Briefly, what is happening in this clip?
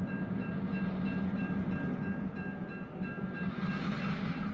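Railroad freight cars and diesel locomotive moving through a yard.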